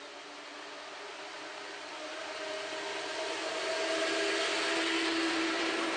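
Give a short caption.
PKP Intercity EP07 electric locomotive hauling a passenger train, approaching and passing at speed.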